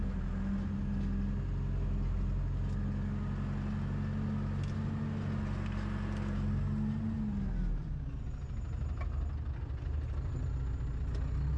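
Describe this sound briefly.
Diesel engine of an LKT forestry skidder running in first gear, its revs dipping and rising several times as it works.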